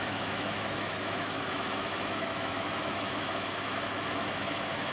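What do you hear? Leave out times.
WD102PRO rice combine harvester running steadily under load as it cuts standing rice: an even, unbroken engine and machinery drone.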